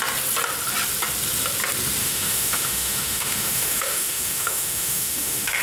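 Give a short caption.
Egg and sliced green vegetables sizzling in oil in a frying pan, with a spatula stirring and knocking against the pan.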